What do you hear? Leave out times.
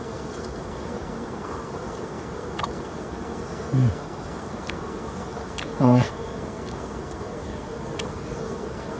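Honey bees buzzing in a steady drone around freshly cut brood comb.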